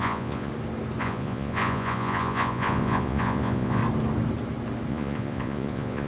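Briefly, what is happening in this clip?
Several cats eating wet food and boiled chicken from bowls and cans on a tile floor: irregular small clicks and smacks of chewing and licking. A steady low hum runs underneath.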